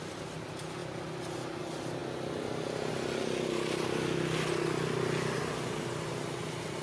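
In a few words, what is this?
engine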